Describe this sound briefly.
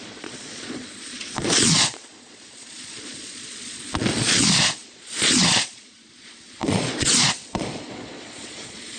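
Bottle rockets firing from a launch rack one after another.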